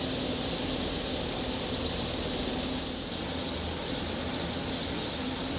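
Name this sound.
insects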